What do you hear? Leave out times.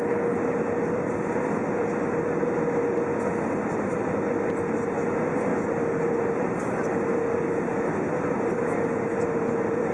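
Airbus A320 cabin noise in flight: a steady rush of airflow and engine noise.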